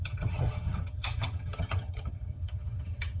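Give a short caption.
Several irregular sharp clicks and taps over low thuds: a person moving about a room and handling small objects.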